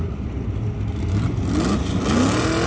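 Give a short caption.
Muscle car engine driven hard around an autocross course.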